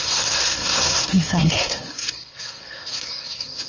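Rustling of leaves and dry grass as cut branches of a small cork oak are handled during pruning, dying away about halfway through.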